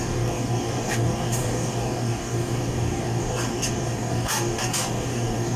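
Steady electrical hum of café equipment, like a fan or cooling unit running, with a few light clicks. The clearest click comes about four seconds in.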